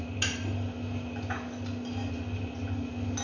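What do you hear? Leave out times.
Spoons and forks clinking against plates and bowls during a meal, in scattered sharp clinks, with a steady low hum underneath.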